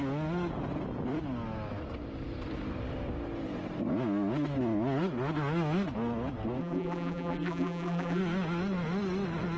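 Yamaha YZ125 single-cylinder two-stroke motocross engine revving hard under racing load, its pitch climbing and dropping again and again as the throttle is worked over the rough track. It eases off about a second in and winds up hard again from about halfway.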